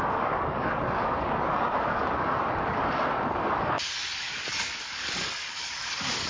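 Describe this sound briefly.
Storm wind rushing over a phone microphone.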